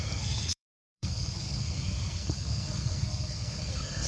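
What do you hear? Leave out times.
Forest ambience.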